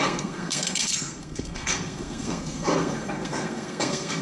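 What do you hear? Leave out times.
Steel scaffold tubes and fittings clinking and clanking as they are handled, a string of irregular sharp metallic knocks.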